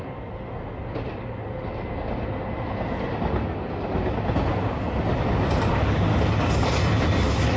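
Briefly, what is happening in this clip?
A red Anpanman-liveried train passing on the track.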